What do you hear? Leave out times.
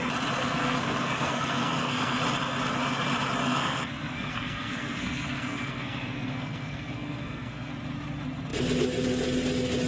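Large tractor and forage harvester engines running steadily during maize silage chopping, with a constant engine hum.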